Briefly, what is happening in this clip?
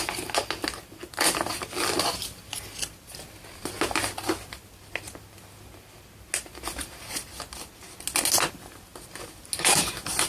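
Stand-up snack pouch being handled and opened: crinkling of the bag in irregular bursts.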